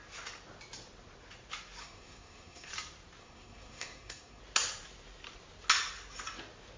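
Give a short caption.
Shooting-stick leg sections being handled and fitted together: a string of separate clicks and knocks as the parts slide into their sleeves and clip into place.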